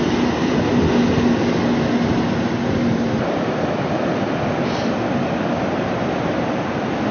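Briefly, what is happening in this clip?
Rescue jet ski's engine running and changing revs as it tows a rescue sled through breaking surf, over the steady wash of waves.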